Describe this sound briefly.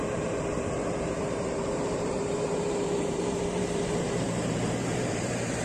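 Başak 2110S tractor engine running steadily under load while driving a Toscano 3500 vertical power harrow and packer roller through dry soil, a dense mechanical drone with a held hum and the clatter of the working harrow.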